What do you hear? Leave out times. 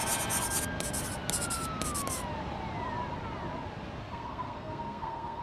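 Distant siren wailing in two slow rise-and-fall sweeps over a low city rumble.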